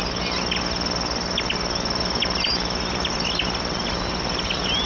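Steady, high-pitched insect trill, with a scattering of brief, higher chirps over it.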